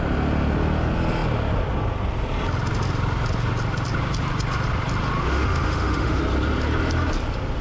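Yamaha R15 V4's 155 cc single-cylinder engine running steadily at low road speed, mixed with road and wind rumble on a rough gravel road. Scattered faint ticks start about two and a half seconds in.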